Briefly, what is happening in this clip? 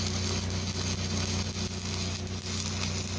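Stick-welding arc crackling steadily as a bead is run on rusty steel plate.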